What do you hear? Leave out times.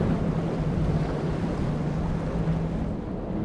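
Twin outboard engines running under power as the boat drives through rough breaking waves. A steady engine drone sits under rushing water and spray, with wind on the microphone.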